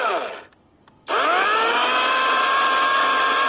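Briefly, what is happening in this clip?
Greenworks 80 V cordless electric chainsaw cutting pine branches in about eight separate bursts of the trigger.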